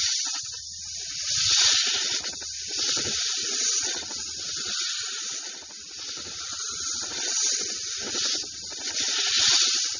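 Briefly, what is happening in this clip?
A snake hissing.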